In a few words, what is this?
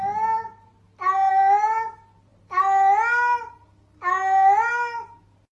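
cat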